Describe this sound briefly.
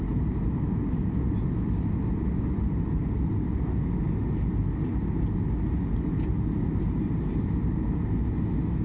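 Steady low roar of an airliner's engines and rushing air heard inside the passenger cabin on the descent to landing, with a faint steady tone above it.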